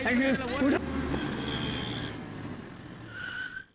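Small Tata mini truck speeding off with a tyre screech: an engine rumble under a shrill squeal that fades away over about three seconds.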